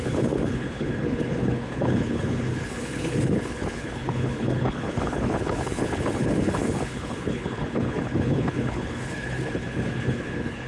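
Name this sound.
boat engine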